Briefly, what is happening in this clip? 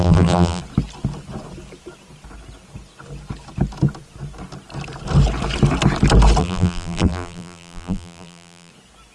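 A hooked fish splashing and thrashing in the water at the side of the kayak as it is brought in, with many sharp knocks on the hull. The splashing comes in two louder spells.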